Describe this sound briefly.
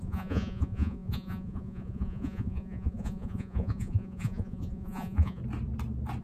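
Close-up biting and chewing of a crunchy chocolate-covered wafer bar, many irregular crackles and wet mouth clicks, over a steady low hum.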